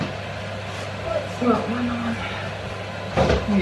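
Washed laundry being pulled out of a front-loading washing machine's drum, cloth rustling and shifting, over a steady low hum; a louder burst of handling noise comes near the end.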